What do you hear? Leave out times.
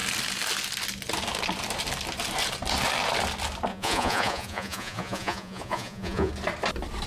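Plastic bags crinkling and rustling in irregular bursts as they are handled and packed, with a few light knocks.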